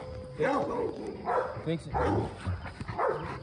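A Rottweiler barking four times, about one bark a second, while it tugs on a bite toy.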